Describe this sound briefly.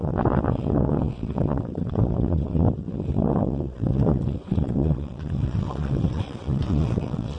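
Wind buffeting the phone microphone in irregular low rumbling gusts, with brushing through tall grass as the person filming walks.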